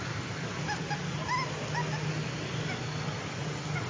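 A young long-tailed macaque giving a string of short, high squeaks, about six, with the loudest about one and a half seconds in.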